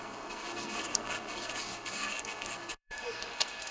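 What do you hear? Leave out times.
Spoon clinking and scraping against a ceramic mixing bowl and a metal muffin tin as coconut macaroon mixture is scooped into paper liners: scattered light clicks over a faint steady hum.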